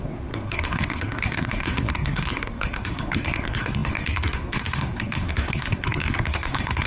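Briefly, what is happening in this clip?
Fast typing on an Akko PC75B Plus mechanical keyboard with a polycarbonate case, played as a typing sound test: a steady stream of keystroke clacks.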